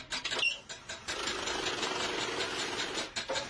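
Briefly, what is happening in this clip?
Belt-driven metal-spinning lathe turning a copper disc while a hand-held spinning tool is pressed against it to form a pot.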